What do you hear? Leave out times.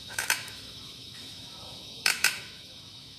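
Wooden parts of a handmade pallet-wood robot arm clacking against each other as its joints are moved by hand.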